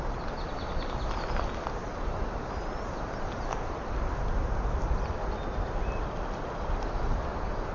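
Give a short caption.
Steady low outdoor background noise.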